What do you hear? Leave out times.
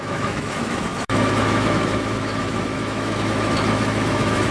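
Auto-rickshaw's small engine running under way, heard from inside its open cabin, its pitch shifting up and down with speed.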